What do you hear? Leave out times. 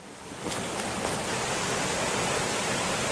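Steady rushing of running water from a mountain waterfall.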